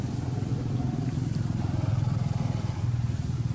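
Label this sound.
vehicle engine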